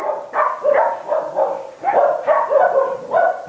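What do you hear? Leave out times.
Many dogs barking together, the barks overlapping almost without a break.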